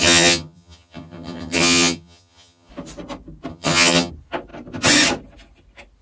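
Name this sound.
cordless driver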